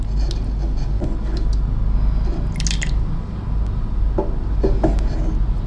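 Wooden spoon scooping thick bean, lamb and tarhana stew from a metal pan onto a china plate: soft wet squelches and plops with light clicks of the spoon, and a brief louder noise about two and a half seconds in.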